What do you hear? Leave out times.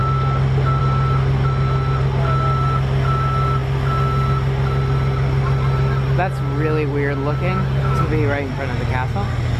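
Scissor lift's motion alarm beeping at a steady, even pace over a loud low engine drone.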